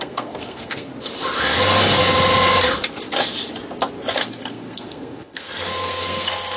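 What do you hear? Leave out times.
Wood lathe being set up and started. A few clicks and knocks as the red oak blank is seated in the chuck and the tailstock brought up.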